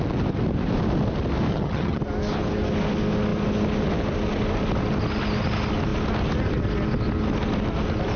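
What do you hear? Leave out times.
Jet ski engine running under way, mixed with heavy wind buffeting on the microphone.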